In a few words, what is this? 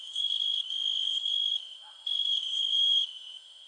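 cricket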